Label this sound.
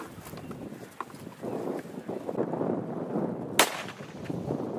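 gunshot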